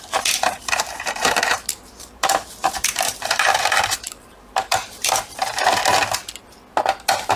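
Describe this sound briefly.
Clicks and clattering of hard plastic laptop parts being handled and fitted by hand.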